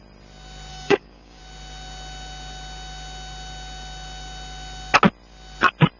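Steady electrical hum with several thin, even tones, broken by short sharp bursts about a second in and twice more near the end, the hum cutting out briefly after each burst.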